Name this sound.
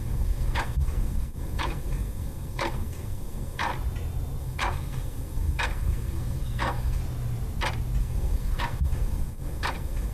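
clock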